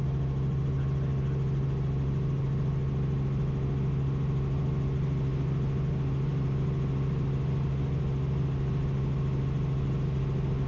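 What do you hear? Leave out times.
Helicopter in flight: a loud, steady drone with a strong low hum.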